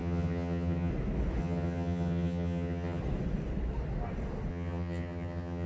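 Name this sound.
vehicle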